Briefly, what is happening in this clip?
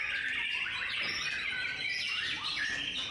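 White-rumped shamas (murai batu) singing continuously in a dense chorus, many birds' rapid whistles and chattering phrases overlapping, as caged birds do at a songbird contest.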